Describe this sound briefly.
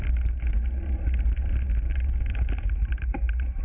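Mountain bike rolling fast down a forest dirt track, with wind buffeting the handlebar-mounted camera's microphone and the bike rattling over the ground.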